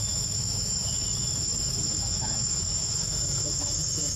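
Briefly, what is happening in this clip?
A steady, high-pitched chorus of calling insects, with a low rumble underneath.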